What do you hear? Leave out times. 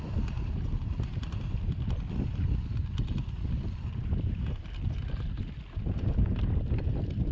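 Wind buffeting an action camera's microphone during a mountain-bike ride.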